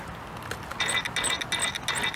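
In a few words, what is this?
RC car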